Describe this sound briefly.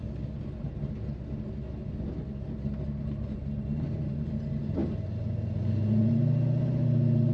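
Superbird's 543-cubic-inch V8 heard from inside the cabin while driving.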